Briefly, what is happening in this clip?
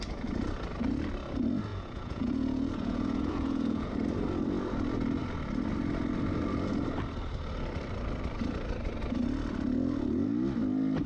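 Husqvarna TE300 two-stroke dirt bike engine under a riding load, revving up and down over and over as the throttle opens and closes, with a few brief dips in level.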